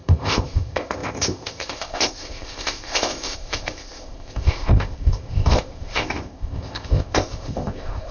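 Cardboard trading-card box being handled and opened: rustling and scraping of the cardboard with a string of clicks, and a few sharper knocks in the middle.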